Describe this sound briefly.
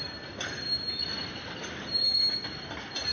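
Train wheels rolling on the rails with a steady rolling noise, squealing in high-pitched tones that come and go, and occasional sharp clicks.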